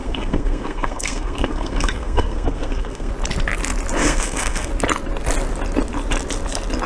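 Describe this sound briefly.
Close-miked eating of soft chocolate mochi: biting and chewing with many small, irregular wet clicks and smacks of the mouth.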